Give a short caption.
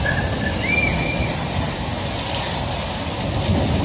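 Steady rain hissing on pavement and a flooded street.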